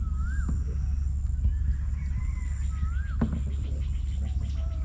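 Birds calling: short whistled notes that rise and then drop away, heard several times, and a run of stepped notes from about four and a half seconds in. A steady low rumble runs underneath.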